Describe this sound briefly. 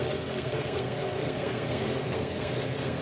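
Small metal lathe running steadily, turning a mild-steel barrel arbor between centres, with the cutting tool taking a cut along the steel.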